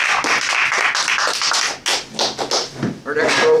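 A small audience applauding: a brisk patter of hand claps that dies away about halfway through, followed by low talk in the room.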